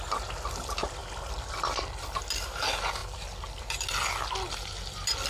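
Steel slotted spoon stirring boiled beef chunks into reduced yogurt in a clay karahi: irregular scrapes and clinks against the earthenware pot over a steady sizzle of the meat cooking.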